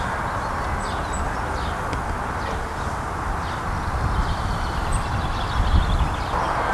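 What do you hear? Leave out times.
Outdoor ambience.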